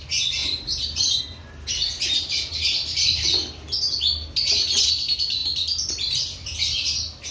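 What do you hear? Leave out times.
Lovebird chirping in rapid high-pitched bursts, on and off, with short pauses between runs.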